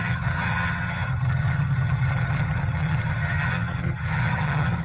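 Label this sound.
kart engine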